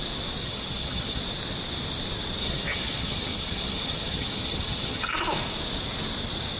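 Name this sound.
mangabey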